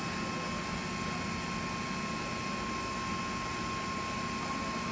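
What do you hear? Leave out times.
Electric hydraulic power pack and two-stage gear flow divider running steadily, a constant high whine over a low hum, as two hydraulic cylinders extend in step under uneven load.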